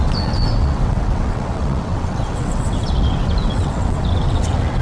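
Outdoor ambience: a low wind rumble on the microphone, with a few short, high bird chirps about half a second in and again between three and four seconds in.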